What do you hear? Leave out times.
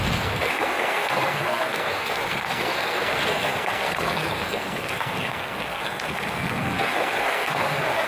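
Shallow lake water splashing and lapping as a hooked fish thrashes at a wading angler's legs, with small waves washing in.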